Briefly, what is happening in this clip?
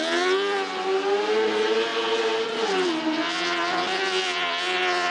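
Autocross buggy engines revving hard, the pitch repeatedly climbing and dropping with throttle and gear changes as the cars slide through the dirt.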